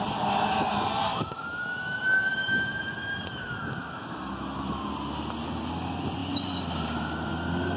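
Fire engine siren wailing on an emergency run, over the truck's engine. The siren pattern changes abruptly about a second in, then climbs, slowly falls and climbs again near the end.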